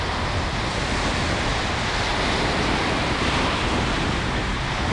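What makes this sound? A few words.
wind and waves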